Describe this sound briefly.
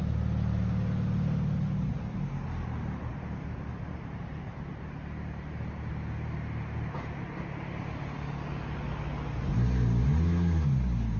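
Porsche 911 GT3 RS naturally aspirated flat-six idling with several sharp throttle blips, each rising quickly and falling back.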